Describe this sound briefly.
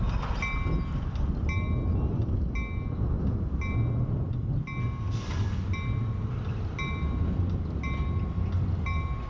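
A first-generation diesel locomotive's engine running as the lone unit moves slowly along.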